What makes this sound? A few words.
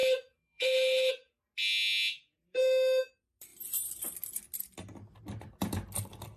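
fire alarm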